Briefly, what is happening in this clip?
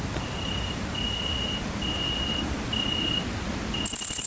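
Great green bush-crickets singing: a steady, very high-pitched buzz.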